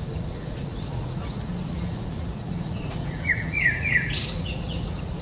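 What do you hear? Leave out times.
Steady high-pitched insect chorus of crickets or cicadas.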